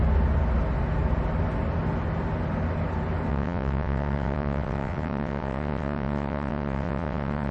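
A steady mechanical hum with an even hiss over it, a deeper low rumble underneath that fades out about five seconds in.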